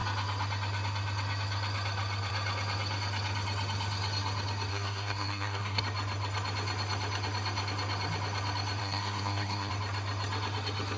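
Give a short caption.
Myford 7-inch metalworking lathe running with its chuck spinning: a steady motor hum with the whir of the drive.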